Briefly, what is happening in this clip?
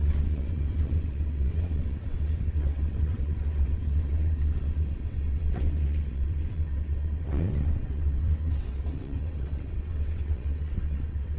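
Freight cars of Norfolk Southern train 168 rolling past: a steady low rumble with the sharp clicks and clacks of wheels going over the rail joints.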